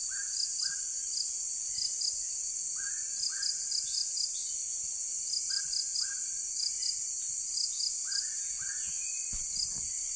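A steady, high-pitched chorus of insects, with a bird repeating short calls in groups of two or three. There is a single thump about nine and a half seconds in.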